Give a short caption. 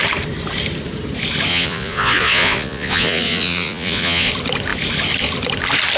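Shallow water splashing and sloshing as bare hands grab at a fish and legs wade through it, in irregular strokes.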